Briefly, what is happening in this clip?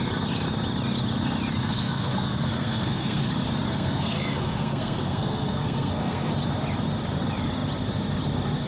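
Outdoor ambience dominated by a steady, high insect drone, with scattered short, faint chirps.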